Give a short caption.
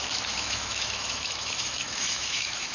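Steady sound of running, splashing water, with a low rumble underneath.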